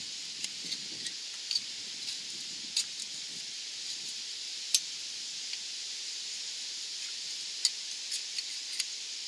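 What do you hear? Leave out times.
A sharpened putty knife scraping and clicking against the cylinder head's exhaust-port face, clearing stuck remnants of an old header gasket, in scattered sharp ticks. Under it, a steady hiss of wind through leaves.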